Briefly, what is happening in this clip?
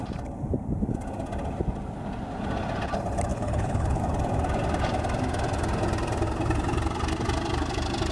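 ČSD class T478.1 'Bardotka' diesel locomotive passing close by with its V12 diesel engine running.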